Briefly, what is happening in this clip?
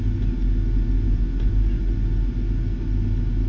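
Boeing 757 cabin noise while taxiing: a steady low rumble from the engines at idle, heard through the fuselage beside the window.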